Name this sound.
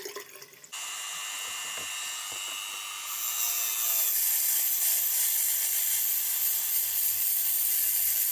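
rotary tool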